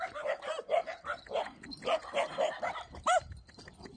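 Small dogs barking rapidly and repeatedly, a pack barking in alarm and aggression at another dog, with one higher rising-and-falling yelp a little after three seconds in.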